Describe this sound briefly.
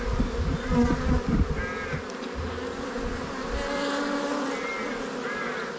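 Honeybees buzzing around an open hive: a steady hum of the colony, with single bees flying close past, each buzz sweeping up and down in pitch.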